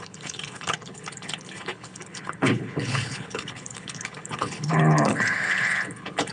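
Hands pressing and turning a chicken leg in dry gram flour in a steel plate, with small crackles and scrapes and one sharp knock a little under two and a half seconds in. About four and a half seconds in, a pitched call lasting about a second, the loudest sound after the knock.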